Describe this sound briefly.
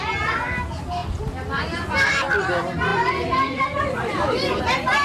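Many young children's voices chattering and calling at once, a continuous babble with no single voice standing out.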